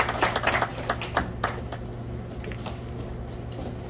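Scattered applause from a small group, dying away over the first two seconds, with a few faint claps afterwards over a low steady hum.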